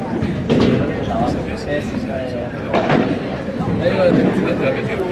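Padel ball being struck by paddles and bouncing during a rally: about six sharp knocks, roughly one every second, with people talking in the background.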